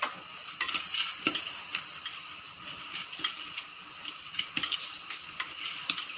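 A hand kneading grated boiled potato and bread crumbs in a steel bowl: a soft squishing with irregular scrapes and taps of fingers against the metal.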